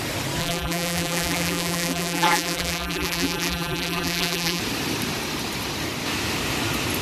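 Typhoon wind and heavy rain making a steady rushing noise, with one brief louder sound about two and a half seconds in.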